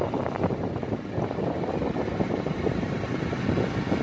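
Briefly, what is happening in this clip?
Motorcycle engine of a Philippine tricycle running steadily as it rides along a street, heard from the sidecar with road and wind noise mixed in.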